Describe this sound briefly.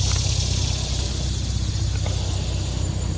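Summer insect chorus at a pond.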